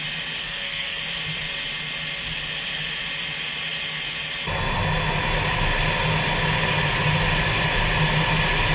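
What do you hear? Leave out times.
Fighter jet's engines running, heard from inside the cockpit: a steady whine with several high tones.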